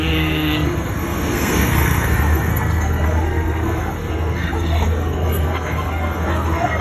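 Crowd babble in a busy public square, with a steady low hum of traffic running underneath.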